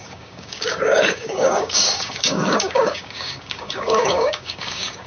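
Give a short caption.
An elderly pug eating from a ceramic bowl and licking it clean: irregular clusters of wet licks and short snuffling breaths with small clicks of tongue and teeth on the bowl.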